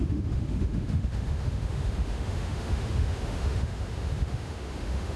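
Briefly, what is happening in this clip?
Water pouring from a large dam's spillway outlets.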